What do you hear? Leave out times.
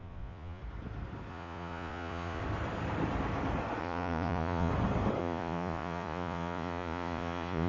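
Semi trucks rolling past with a steady diesel rumble, and loud multi-tone air horn blasts.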